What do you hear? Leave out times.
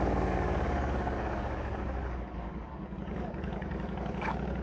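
2007 Honda VTX 1300R's V-twin running through Hard Krome K2 pipes with Michael's Resonator baffles while riding.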